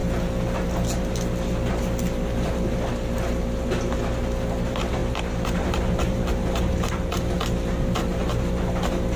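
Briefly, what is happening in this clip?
Kitchen knife chopping red onion and garlic on a cutting board.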